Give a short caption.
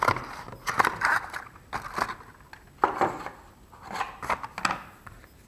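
Cardboard box and paper packaging being handled on a wooden table: irregular rustling and scraping with short knocks and clicks as pieces are picked up and set down.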